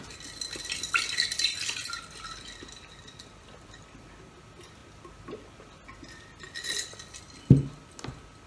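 A large glass beer stein of cola is handled with light glass clinks and ringing, then set down on the table with a single loud thump near the end.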